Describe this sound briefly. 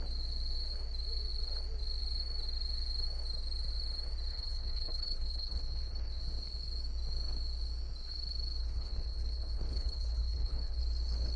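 Night insects trilling in a steady, unbroken high-pitched chorus.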